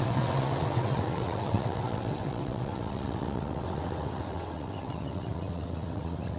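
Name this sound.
bus engine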